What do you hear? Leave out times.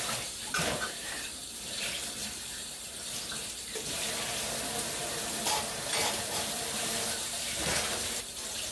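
Water running from a kitchen faucet into a stainless steel sink while a glass is washed with a bottle brush, with dishes clinking and knocking against the sink now and then.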